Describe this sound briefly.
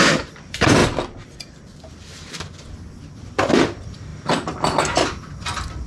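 Handheld power tool working the rusty steel of a bicycle fender to clean it for welding: a harsh hiss.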